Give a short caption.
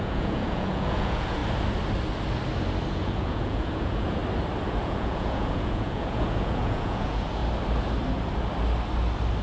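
Steady outdoor street ambience: a continuous rumble of road traffic mixed with wind, with no distinct events.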